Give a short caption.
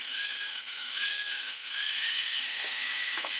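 Hand-held trim router spinning up and running at high speed while milling an aluminium crankcase. Its high whine dips in pitch again and again as the bit loads up in the cut.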